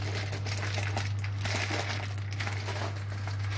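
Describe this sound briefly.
Melted ghee crackling and sizzling in a cooking pot on the stove as it heats up for frying vermicelli, a dense run of small irregular crackles. A steady low hum from the kitchen extractor fan sits underneath.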